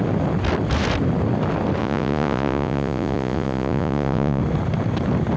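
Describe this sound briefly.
Wind rushing over the microphone of a moving Bajaj Pulsar 150 motorcycle, rising and falling in gusts, with the bike's single-cylinder engine running under it.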